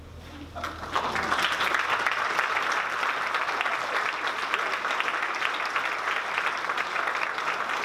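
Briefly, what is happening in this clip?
Concert audience applauding steadily.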